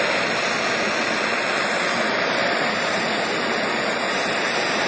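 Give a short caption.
Handheld gas torch burning with a steady hiss of flame, starting a moment in and holding unchanged.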